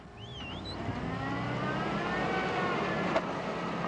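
Off-road 4x4 vehicle's engine running, its revs climbing for a second or two and then holding steady, with one sharp knock about three seconds in.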